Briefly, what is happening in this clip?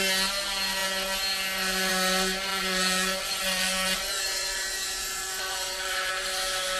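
Electric oscillating cast saw running in a steady buzz while cutting open the cast on a broken forearm.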